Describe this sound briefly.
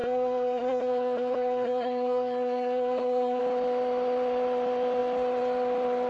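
Spanish-language football commentator's drawn-out goal call.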